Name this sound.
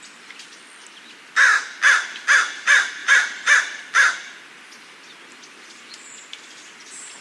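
crow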